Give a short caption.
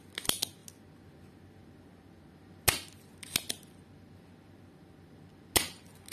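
Spring-loaded desoldering pump (solder sucker) being fired and re-cocked while clearing solder from an IC's pins.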